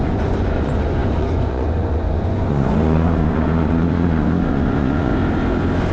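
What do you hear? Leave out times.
Side-by-side off-road vehicle's engine running as it drives a dirt trail, with a steady low hum.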